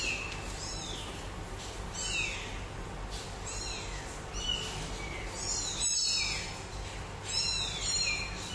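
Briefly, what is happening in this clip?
A kitten mewing over and over.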